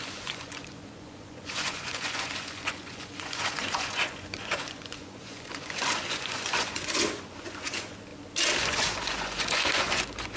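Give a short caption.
Plastic bubble wrap crinkling and rustling irregularly as a ferret burrows and wriggles in it inside a cardboard box.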